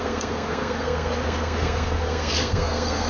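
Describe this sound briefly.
Honeybees buzzing steadily from an open, bee-covered hive.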